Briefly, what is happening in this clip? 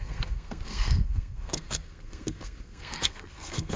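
Handling noise from bread dough being pressed and moulded around a metal cup on a wooden table: irregular rustling and scraping.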